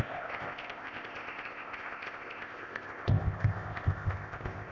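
Audience applauding: a dense patter of many hands clapping. A thump about three seconds in is followed by a low rumble.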